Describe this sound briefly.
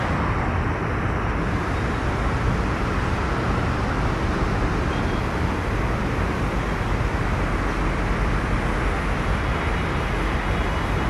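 Jet airliner engine noise, a steady rushing sound.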